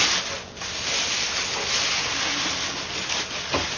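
Plastic bag crinkling and rustling as it is pulled off a pressure cooker, loudest in the first half-second.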